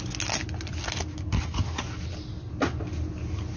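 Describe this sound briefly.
Packaging being torn open and crinkled: a trading-card box's wrapping and the foil pack inside. It comes as a continuous run of small crackles and clicks.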